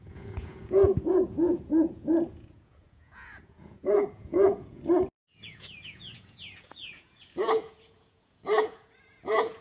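A dog barking in quick runs: about five barks, a pause, four more, then three spaced barks near the end. A bird chirps briefly in between, about five and a half seconds in.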